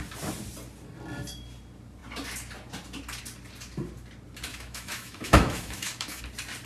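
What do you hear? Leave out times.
Kitchen handling noises: scattered clicks, taps and the rustle of baking paper and dough, with several louder knocks like dishes or utensils being set down.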